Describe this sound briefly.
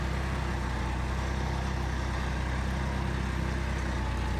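John Deere 5310 tractor's three-cylinder diesel engine running steadily under load as it pulls a reversible mould-board plough through wet soil.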